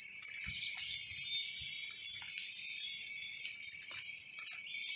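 Steady, high-pitched insect chorus: one continuous shrill tone over a fainter hiss. There are a few faint knocks and rustles from hands working on the plant.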